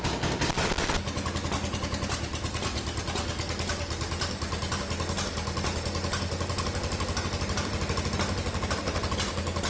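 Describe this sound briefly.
1965 Harley-Davidson pan/shovel V-twin chopper being kick-started for its first run in about twenty years. A few separate kicks and clanks come first.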